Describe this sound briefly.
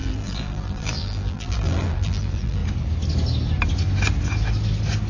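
A large flat hoof knife paring the overgrown horn of a donkey's hoof, giving irregular crisp cracks and scrapes as slices come away, over a low background rumble.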